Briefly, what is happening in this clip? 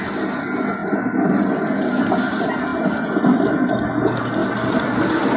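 Steady mechanical whirring from the small electric motors of a running Christmas village display.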